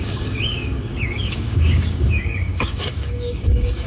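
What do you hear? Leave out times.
Small birds chirping over and over in short rising-and-falling calls.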